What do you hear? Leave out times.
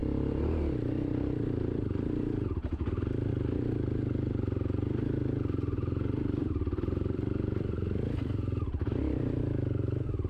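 Enduro dirt-bike engine running steadily under way, its revs dipping and picking up again briefly several times.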